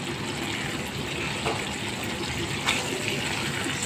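Fish curry simmering in a nonstick pan, a steady bubbling hiss, with a couple of faint clicks from the silicone spatula as the fish pieces are turned.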